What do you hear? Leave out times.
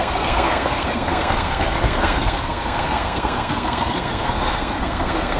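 Tubewell outlet pipe gushing a heavy, steady stream of water into a concrete tank, with the water churning and splashing as swimmers move through it.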